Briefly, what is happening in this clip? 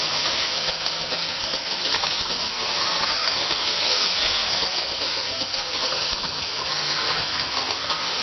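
Toy electric train locomotive running around three-rail tubular track.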